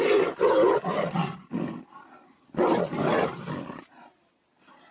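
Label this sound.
tiger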